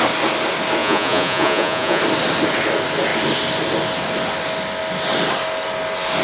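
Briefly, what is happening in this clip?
Kränzle 1152 TST pressure washer spraying: the high-pressure water jet coming off the nozzle gives a loud, steady hiss that drowns out the machine itself, with a thin steady tone underneath. The sound starts abruptly.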